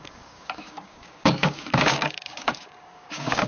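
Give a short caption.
A small wooden drawer and loose metal sewing-machine attachments being handled.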